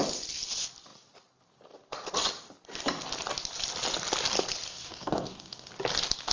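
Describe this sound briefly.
Crinkling and rustling of a Panini Prizm hobby box being opened by hand: cardboard flaps torn open and foil-wrapped card packs pulled out and stacked.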